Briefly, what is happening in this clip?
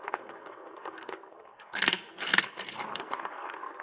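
Hollow plastic balls of a VTech Marble Rush marble run rolling around plastic funnels with a steady rattling roll, broken by sharp clacks as they drop through the holes onto the tracks below. The rolling stops and starts several times, with short quiet gaps.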